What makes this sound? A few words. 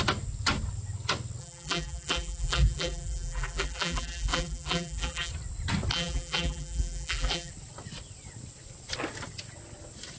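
bamboo knocking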